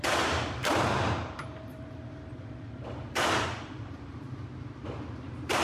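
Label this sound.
pistol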